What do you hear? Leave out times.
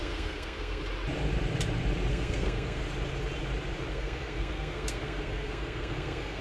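Steady background rumble and hiss, with a few faint clicks.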